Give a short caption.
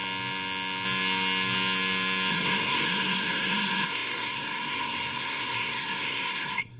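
Electrical mains buzz of a bare light bulb.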